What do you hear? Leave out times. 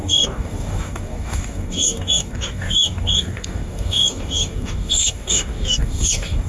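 A timid dog giving short, high-pitched squeals in three irregular runs, its protest at being held by the neck, over low rumbling wind and handling noise on the microphone.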